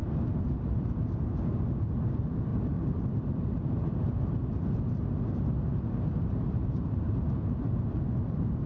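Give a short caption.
Interior cabin noise of an N700 series Shinkansen running on the line: a steady, even low rumble of wheels, track and air, with no change in level.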